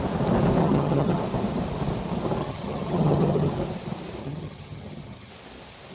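Thunderstorm ambience: deep rolling thunder over steady rain. The rumble swells near the start and again about halfway, then dies away, leaving only the fainter hiss of rain.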